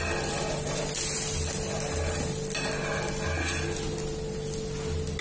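Pancake batter sizzling in oil on a nonstick tawa, with a flat steel spatula scraping against the pan a few times as it is worked under the pancake's edge before turning.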